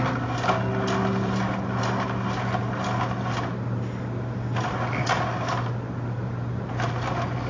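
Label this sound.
cat toy motor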